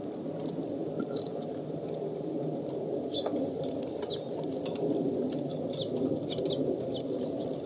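Small songbirds, mostly house finches, feeding at seed feeders: scattered faint ticks of beaks on seed and wire, with a few short high chirps, the loudest about halfway through, over a low steady rumble of breeze.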